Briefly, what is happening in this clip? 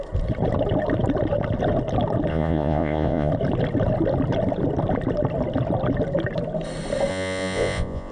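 Scuba diver breathing through a regulator underwater.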